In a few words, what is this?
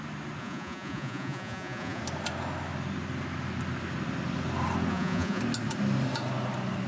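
screws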